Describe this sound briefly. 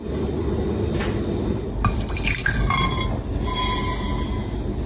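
Caster sugar pouring in a stream into water in a metal saucepan.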